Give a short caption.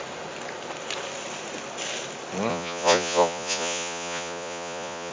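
Beef sizzling steadily on a stainless-steel tabletop barbecue grill, with occasional small clicks and clinks.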